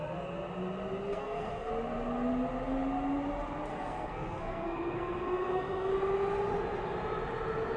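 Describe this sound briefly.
A Tokyu 3000 series electric train's Toshiba IGBT VVVF inverter and traction motors pulling away and accelerating.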